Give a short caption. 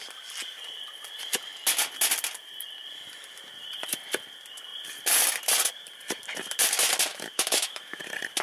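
Kitchen knife chopping potatoes on a wooden block, a run of sharp knocks and clicks, over a crackling campfire.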